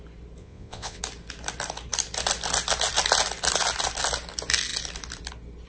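A small plastic bag crinkling and flower-shaped diamond painting drills clicking and rattling into a plastic sorting tray, a busy run of small clicks lasting a few seconds, with a few more clicks near the end.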